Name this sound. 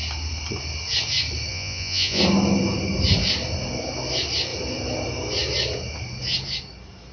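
insects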